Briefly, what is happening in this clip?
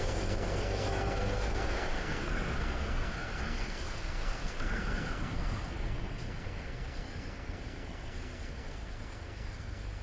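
Road and traffic noise heard from a near-silent electric motorcycle on the move: a steady low rumble.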